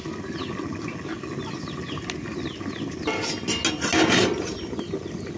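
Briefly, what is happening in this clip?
Aluminium cooking pot and lid clattering on a clay wood-fired stove.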